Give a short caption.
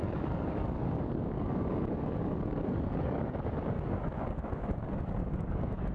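Honda Hornet 600's inline-four engine running at high speed, largely buried under loud wind rush over the camera microphone.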